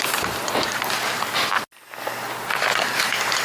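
Handling noise from a handheld camera being carried about: scattered clicks, rustles and crackles. It is broken by a moment of dead silence just before halfway, where the recording cuts.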